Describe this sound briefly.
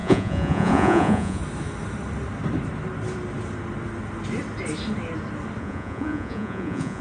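London Underground Jubilee line train running with a steady rumble as it slows into a station.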